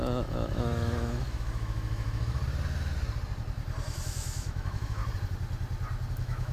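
Honda CB500X's parallel-twin engine running steadily at low speed as the motorcycle rolls slowly, a low pulsing rumble. A short hiss comes about four seconds in.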